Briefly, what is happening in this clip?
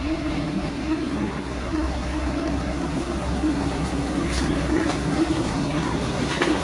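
Paper cup flexo printing and rotary die-cutting machine running steadily: a continuous mechanical hum with one steady drone and a lower tone that comes and goes.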